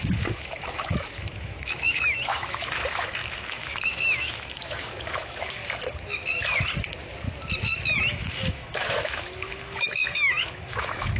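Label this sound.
mud splashing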